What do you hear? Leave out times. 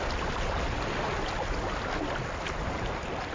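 Wind buffeting the microphone over choppy open lake water, with waves lapping and splashing against the canoe. Small splashes come throughout.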